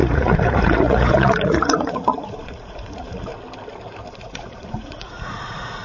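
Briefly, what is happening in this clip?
Scuba diver's exhaled breath bubbling out of the regulator, recorded underwater.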